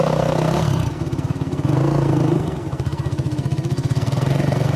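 Dirt bike engine under load on a steep dirt hill climb, revving up and down as the throttle is worked. The revs dip briefly about a second in and again near the middle.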